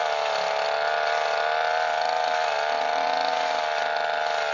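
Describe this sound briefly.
Backpack brush cutter's small engine running steadily, its pitch wavering a little.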